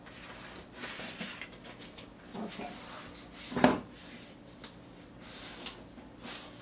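Hands rustling stiff paper and handling it inside a wooden lantern, with light clicks and one sharp knock against the lantern's frame about three and a half seconds in.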